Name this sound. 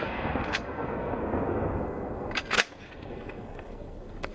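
shotgun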